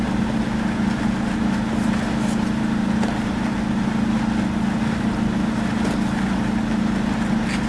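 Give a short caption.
Steady low background hum, with a few faint taps as a cardboard box is handled and turned in the hands.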